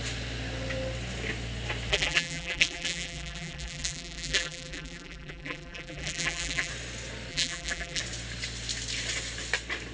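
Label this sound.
excavator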